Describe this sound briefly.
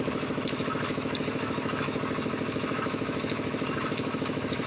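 Small engine running steadily at one constant speed, driving a sugarcane crusher.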